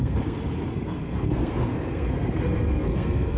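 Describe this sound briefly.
Freight train wagons rolling past close by: a steady rumble and clatter of steel wheels on the rails, with a few louder bangs along the way.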